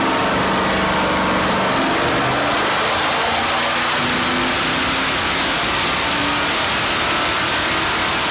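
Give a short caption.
Blueprint 383 stroker small-block Chevy V8 running hard on an engine dyno, naturally aspirated without nitrous.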